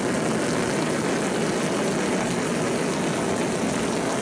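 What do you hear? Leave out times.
A jet of water spraying onto a sheet of waterproof fire-suit fabric and spattering off it: a steady rushing hiss that does not let up.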